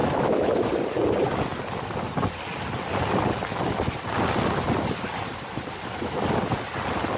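Gale-force wind gusting across the microphone over a rough, choppy sea washing against the quay and moored boat; the gusts are strongest about half a second in.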